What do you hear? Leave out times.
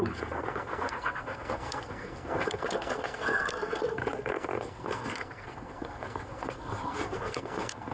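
Sled dogs panting close to the microphone, with scattered short clicks and knocks through it.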